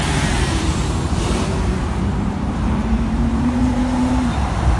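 Cars driving slowly past in heavy traffic, a steady rumble of engines and tyres. From about two seconds in, one engine's note rises gently for a couple of seconds.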